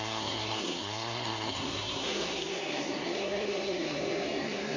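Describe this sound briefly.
Gasoline chainsaw running and cutting a log into firewood rounds: between its steady idle.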